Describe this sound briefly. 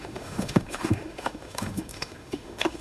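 Close-miked eating: two people biting and chewing tandoori chicken, a steady irregular run of wet mouth clicks and smacks.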